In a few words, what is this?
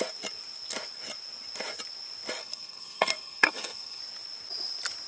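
knife chopping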